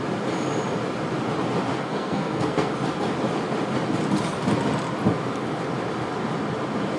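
R62A subway car running at speed on elevated track, heard from inside the car: a steady rumble of wheels and running gear, with a few sharp clicks as the wheels cross the rails.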